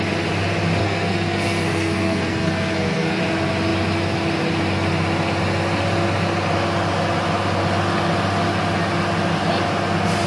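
Steady engine hum and road noise inside a moving bus on a mountain road, cutting off abruptly near the end.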